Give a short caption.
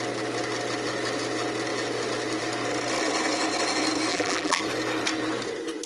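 Drill press running and boring a hole into a wooden dowel.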